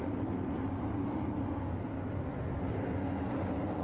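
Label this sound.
jet engine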